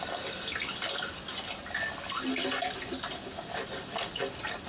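Water sloshing and splashing in a washing-up bowl as a soft-soldered brass tank is scrubbed and turned by hand with a cloth, washing off the soldering flux. The splashes and drips come irregularly, with a sharper splash about four seconds in.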